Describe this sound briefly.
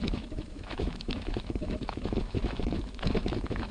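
Motobecane Fantom Cross gravel bike riding over loose gravel and rocks.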